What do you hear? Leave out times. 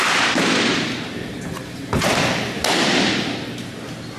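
Baseballs popping into catchers' mitts, a string of about seven sharp smacks at uneven gaps, each ringing out with a long echo through the gymnasium.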